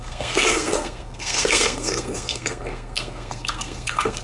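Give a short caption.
Two people biting and chewing slices of seedless watermelon, with irregular bites scattered through and several louder ones.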